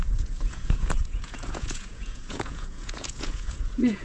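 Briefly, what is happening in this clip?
Footsteps on dry, stony ground, a string of irregular crunches and clicks.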